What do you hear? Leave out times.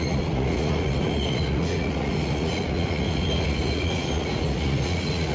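Inside an R160 subway car running between stations: the steady rumble of wheels on rail, with a high-pitched squeal of the wheels held over it.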